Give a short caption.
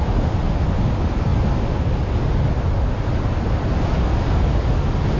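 Steady, deep rushing wind and road noise from a car driving, with no distinct events.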